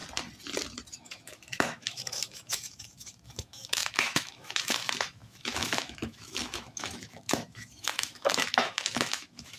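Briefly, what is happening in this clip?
Blocks of dyed gym chalk crushed and crumbled by hand into a pile of loose chalk chunks: a continuous run of irregular dry crunches and crackles.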